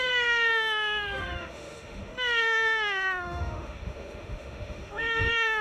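Alexandrine parakeet mimicking a cat's meow: two long meows that fall in pitch, and a third beginning near the end.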